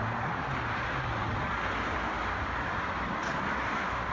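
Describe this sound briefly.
Road traffic going by.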